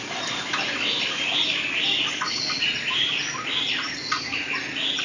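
Small bird chirping over and over, about two short chirps a second, with a few light clicks from hand tools at the engine.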